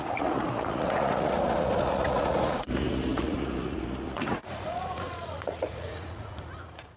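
Skateboard wheels rolling on concrete, then a sharp clack about four seconds in as the board lands a jump, followed by a couple of smaller knocks. Voices call out briefly after the landing, and the sound fades out near the end.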